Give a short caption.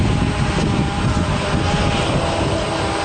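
Heavy diesel silage machinery, a forage harvester and tractors, running steadily.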